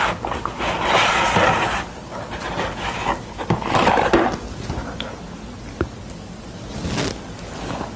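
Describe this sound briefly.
Cardboard pizza box being handled and opened.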